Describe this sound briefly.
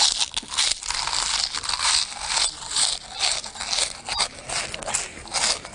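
Loud, deliberately noisy crunching and chewing of snacks, with crinkling of a plastic snack bag, as many irregular crackles and crunches.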